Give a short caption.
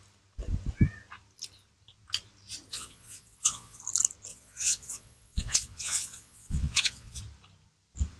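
Close-up chewing and biting of fried chicken, with crunches and wet mouth clicks in irregular bursts and short pauses.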